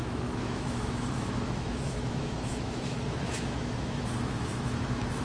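Pencil scratching on drawing paper in short, faint strokes.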